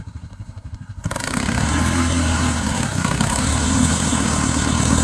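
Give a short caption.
Russian Mechanics RM 650-2 ATV engine revving in repeated bursts as the quad is driven through deep bog mud.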